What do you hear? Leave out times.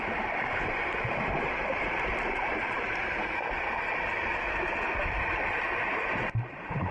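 Muffled underwater sound picked up by a camera held below the surface: a steady water rush and gurgling with scattered low thumps.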